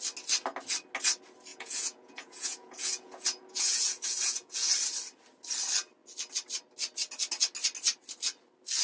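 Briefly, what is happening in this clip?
Hand trowel scraping across wet, freshly poured concrete in many short, irregular strokes as the slab is finished.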